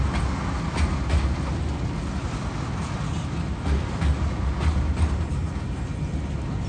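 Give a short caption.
Container wagons of a freight train rolling past: a steady low rumble with scattered clicks and knocks from the wheels on the rails.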